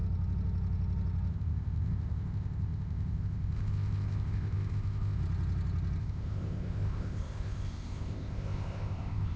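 ATV engine running at low, steady revs. A hiss over it grows stronger from about four seconds in.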